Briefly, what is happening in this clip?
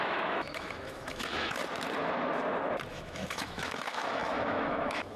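Skateboard wheels rolling on a smooth concrete floor, in several runs with short gaps between them, broken by sharp wooden clacks of the board popping and slapping down.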